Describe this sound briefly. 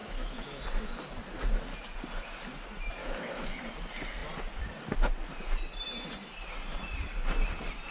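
Steady, high-pitched drone of jungle insects, one unbroken tone, with a few sharp knocks from footsteps on the dirt trail.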